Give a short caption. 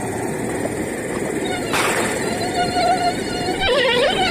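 Mosquitoes whining in flight close to the microphone.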